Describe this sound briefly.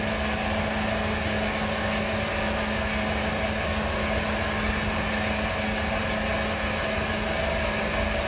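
Electric wood saw running steadily with a motor whine and hum.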